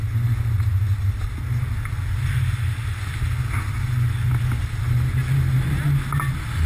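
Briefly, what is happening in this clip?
Wind buffeting the microphone of a pole-mounted GoPro as a snowboard slides and carves over snow, a low rumble that swells and dips with the turns under a scraping hiss. Two sharp clicks cut through it.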